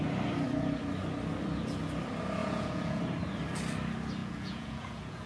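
A motor vehicle's engine running steadily, easing off slightly near the end.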